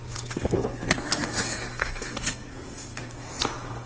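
Bible pages rustling and being turned, with scattered small clicks and handling noises over a steady low hum.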